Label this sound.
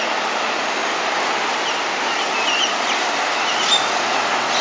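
myna nestling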